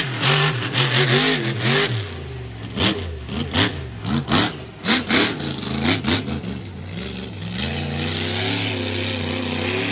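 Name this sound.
monster truck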